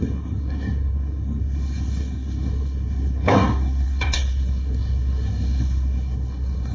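A single sharp knock about halfway through, followed under a second later by a fainter click, over a steady low rumble.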